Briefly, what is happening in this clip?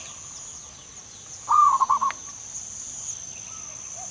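Zebra doves cooing back and forth.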